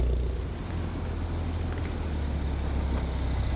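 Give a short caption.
Mini John Cooper Works Roadster's engine running as the car drives off at low speed.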